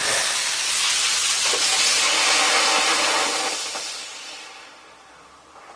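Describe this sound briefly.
Small rocket motor on a toy car firing.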